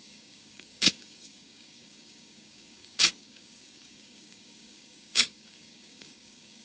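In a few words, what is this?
clicks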